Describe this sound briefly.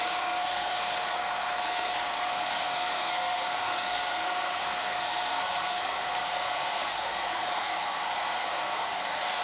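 Electric motor spinning a sanding disc used for grinding bone, running steadily with a constant whine over a loud even noise.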